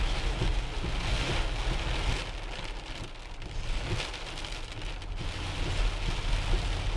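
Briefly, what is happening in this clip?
Heavy rain pelting a car's windshield and roof, heard from inside the car, over a steady low rumble.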